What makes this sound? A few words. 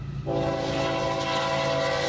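freight train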